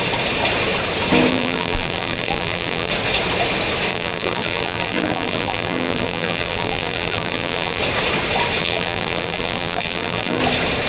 Soundscapes > Nature
Rain drips onto a boiler stereo
Listen to raindrops hitting a boiler from time to time.